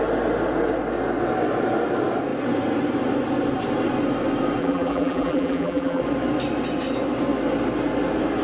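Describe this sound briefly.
Gas forge burner running with a loud, steady rush.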